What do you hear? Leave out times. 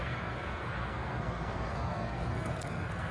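Motorway traffic noise from the M7.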